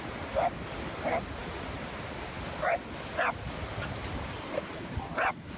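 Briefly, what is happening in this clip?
Boxer dog barking in play, about seven short, sharp barks at uneven intervals, over the steady wash of surf.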